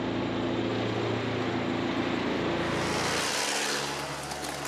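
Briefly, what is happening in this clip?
John Deere 6430 tractor's diesel engine running at low speed.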